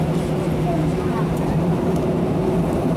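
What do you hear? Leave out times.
Airbus A319 jet engines at low taxi thrust heard from inside the cabin: a steady drone with a constant low hum over rumble.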